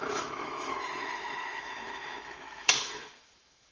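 Homemade propane burner running, a steady rushing hiss of the flame with a faint tone in it that slowly weakens. A single sharp click comes about three seconds in, and the sound then cuts off.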